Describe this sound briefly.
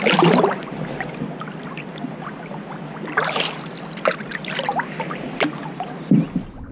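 Canoe paddle strokes in calm water.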